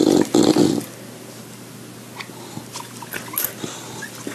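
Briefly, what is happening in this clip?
English bulldog tug-playing with a red rubber bone held in a person's hand.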